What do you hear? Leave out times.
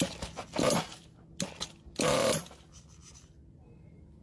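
Nitro engine of a 1/8-scale Losi 8 truggy being pull-started: about a dozen short yanks of the recoil starter, each turning the engine over briefly without it catching.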